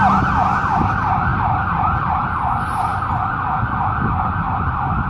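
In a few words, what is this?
fire truck siren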